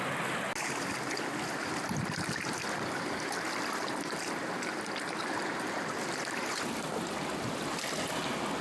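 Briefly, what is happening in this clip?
Choppy river water lapping and sloshing close by, a steady wash with a few sharp slaps or knocks scattered through it.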